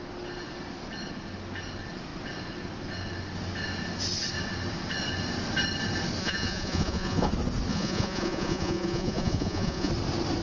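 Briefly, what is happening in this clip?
Metro-North diesel-hauled commuter train arriving: it grows louder as it approaches and rolls past along the rails.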